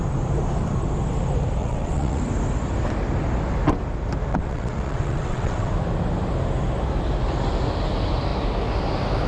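Steady low rumble of idling diesel truck engines, with a single sharp thump about three and a half seconds in.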